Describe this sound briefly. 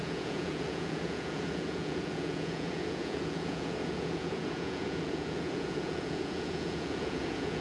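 De-icing trucks running and spraying heated de-icing fluid over an airliner: a steady mechanical rumble with a hiss and a faint steady whine, unchanging throughout.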